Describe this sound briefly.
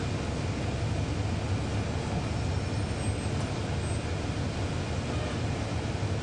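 Steady low rumble of a 2012 NABI 416.15 (40-SFW) transit bus heard from inside the cabin, its Cummins ISL9 inline-six diesel running evenly with the near-silent ZF Ecolife automatic transmission.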